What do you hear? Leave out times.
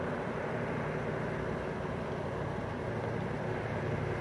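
Steady street noise of vehicle engines and traffic, a low rumble with a held hum.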